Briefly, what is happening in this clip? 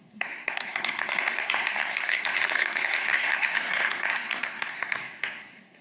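Audience applauding in a large hall.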